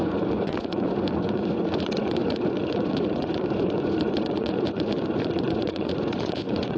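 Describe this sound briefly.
Steady road and wind noise from a road bicycle ridden on a climb.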